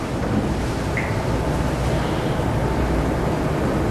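Steady rushing hiss and low hum of room tone picked up by the meeting-room microphones, with one brief faint chirp about a second in.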